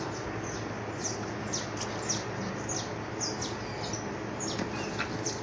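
Small birds chirping over and over, each chirp a quick high note sliding downward, about two a second.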